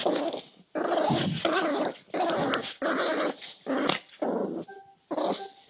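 Cairn terrier puppy play-growling during a hand-wrestling game: a run of about eight short, wavering growls with brief gaps between them.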